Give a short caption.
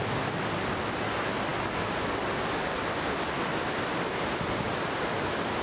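River rapids: a fast, swollen, muddy river rushing over rocks and around a small island, making a loud, steady rushing of water.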